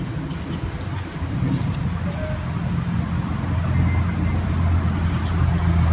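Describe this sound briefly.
A low engine hum, likely a motor vehicle, growing steadily louder as it comes closer.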